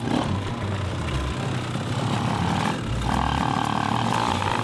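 Shifter kart with a two-stroke 125cc engine being push-started on concrete, its engine running loud, with a higher-pitched buzz coming in a little past the middle.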